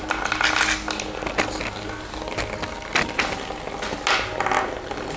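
Bristlebots, toothbrush heads shaken by small vibration motors, rattling and skittering across a wooden tabletop, with a few sharp taps scattered through.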